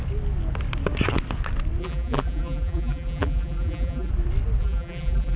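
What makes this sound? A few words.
pager motor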